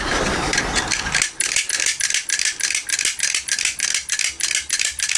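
A lock pick worked fast against the pins of a euro-profile pin-tumbler cylinder held under a tension wrench. It starts with a scratchy scraping, and from about one and a half seconds in becomes a rapid run of sharp metallic clicks, about eight a second. The cylinder, fitted with a home-made spool pin, still gives way to the pick.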